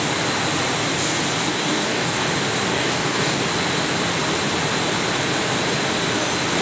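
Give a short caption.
Textile double jigger dyeing machines and their electric drive motors running in a dye house.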